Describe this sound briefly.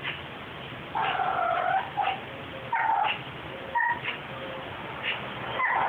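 Domestic cat giving a string of about six creaky, drawn-out meows, some short and some long, the last one rising in pitch: its morning meow, which sounds like a squeaky door.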